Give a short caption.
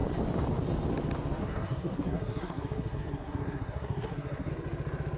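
Motorcycle engine slowing down as the bike pulls up.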